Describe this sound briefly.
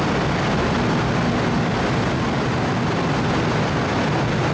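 Steady low rumble of the car ferry Lavender's machinery, heard on its enclosed vehicle deck while the ship is still under way, with a faint hum in it.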